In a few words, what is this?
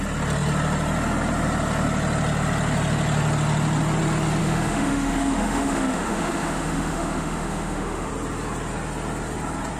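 tractor engine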